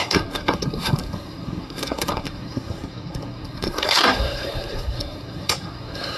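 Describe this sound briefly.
Hand-handling noises as plastic heat shrink tubing is stretched and worked over a pair of RC boat ESCs. There are scattered clicks, rustles and small knocks.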